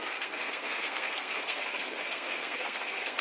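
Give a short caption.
Steam-hauled train running along the line, heard from right beside the GWR pannier tank locomotive: a steady running noise with the clatter of wheels over the rail joints.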